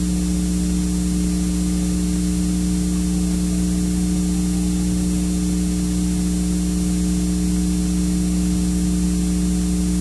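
Steady low electrical hum with faint hiss underneath, unchanging, with nothing else heard.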